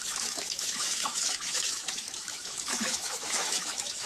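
Shallow pond water splashing and trickling, with many small sharp splashes, as fish are scooped by hand out of a hauled-in fishing net into bowls.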